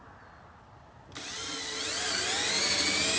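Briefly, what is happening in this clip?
Cordless drill boring a hole: a short burst of the motor.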